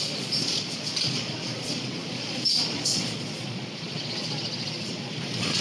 Hummingbirds clustering around feeder at Café Colibri near entrance to Monteverde Cloud Forest Reserve. A quadraphonic recording mixed binaurally. Zoom H2 placed very close to feeder.